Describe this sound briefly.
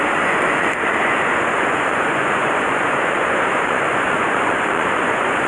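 Steady rush of water flowing in a concrete-walled channel.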